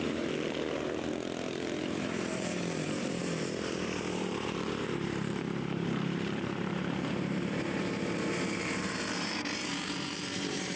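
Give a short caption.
Classic racing motorcycle engines running hard, their pitch rising and falling as the bikes accelerate, change gear and pass, with more than one engine heard at once.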